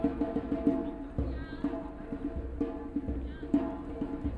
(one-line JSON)
{"title": "Katharinen-Treppe, Dortmund, Germany - onebillionrising, steps n drum...", "date": "2018-02-14 16:00:00", "description": "...starting at the St Katherine steps and walking towards the meeting point for the onebillionrising dance/ campaign / “flash mop”; enjoying the sound of steps rushing upstairs and downstairs; the sound of a drum getting closer, voices louder…\nglobal awareness of violence against women", "latitude": "51.52", "longitude": "7.46", "altitude": "87", "timezone": "Europe/Berlin"}